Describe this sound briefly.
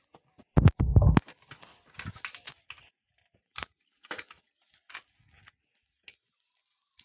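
Scattered clicks and knocks with quiet gaps.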